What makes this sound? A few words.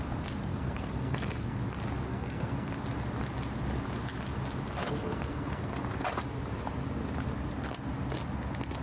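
ambient noise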